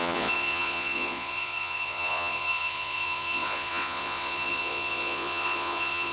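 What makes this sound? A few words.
air blower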